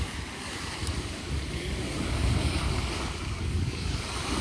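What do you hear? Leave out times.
Waves washing onto a beach.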